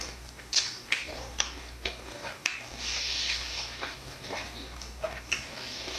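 Close-up eating sounds of barbecue chicken wings being dipped and pulled apart by hand and chewed: a run of sharp wet mouth clicks and smacks. A soft hiss rises for a second or two midway.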